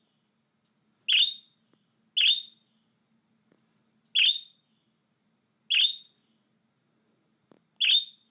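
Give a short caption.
Budgerigar chirping really loudly.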